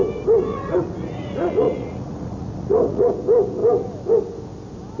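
An owl hooting: several series of short hoots in quick succession, two near the start and a run of five about two and a half seconds in. A brief wavering high tone sounds early on alongside the hoots.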